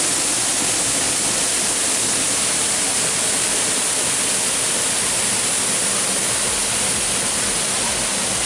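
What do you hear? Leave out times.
Waterfall pouring over rock into a pool: a steady, loud rushing of falling water.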